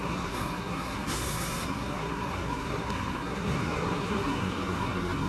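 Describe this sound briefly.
Heavy diesel engine of earthmoving machinery running under changing load.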